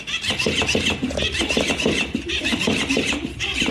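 Electric flopping-fish cat toy in motion: its motor buzzes in spurts of about a second, and its tail slaps the surface in irregular knocks, a few a second.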